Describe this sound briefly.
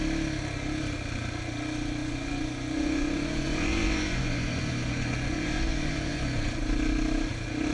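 Yamaha TT-R230 dirt bike's single-cylinder four-stroke engine running on a trail ride, its pitch rising and falling as the throttle is opened and closed.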